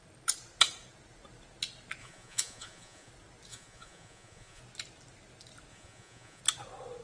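A person chewing chicken feet close to the microphone: scattered sharp, wet mouth clicks and smacks, with a louder click near the end.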